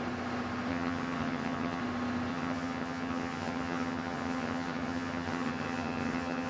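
Diesel engine idling at a station: a steady low drone with a constant hum that does not change.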